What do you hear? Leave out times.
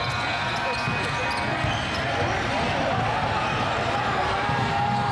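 Live basketball game sounds: a ball dribbling and bouncing on the hardwood floor, sneakers squeaking, and the chatter of players and spectators in the gym.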